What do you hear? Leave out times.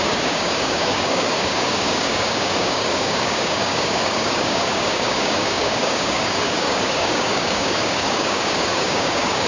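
Waterfall.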